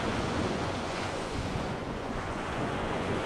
2004.06.08, killiney/seaside, 10.00 morning
Dublin, Ireland